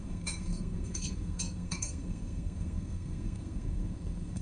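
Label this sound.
clicks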